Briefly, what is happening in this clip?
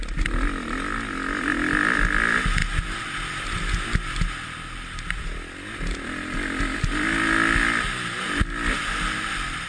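Motocross bike's engine, heard from the rider's onboard camera, revving up and down as it is ridden hard round a dirt track.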